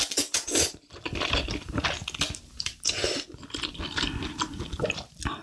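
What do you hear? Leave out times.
A person loudly slurping and chewing thick, saucy black bean (jjajang) instant noodles, close to the microphone, in long runs of wet slurps.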